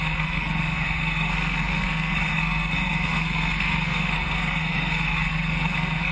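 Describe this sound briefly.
Harley-Davidson Road King motorcycle's V-twin engine running at steady highway cruise under a constant rush of wind and road noise.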